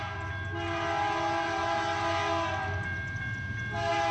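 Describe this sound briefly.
Air horn of an approaching BNSF diesel freight locomotive sounding a series of about six long blasts separated by short breaks, the last one held, growing steadily louder as the train nears.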